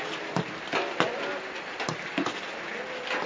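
A football being struck on a training pitch: several sharp thuds at irregular intervals, the loudest about a second in, with faint distant voices behind.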